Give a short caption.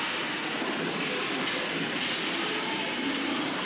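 Steady ice-arena background noise during a hockey game, with faint voices mixed in.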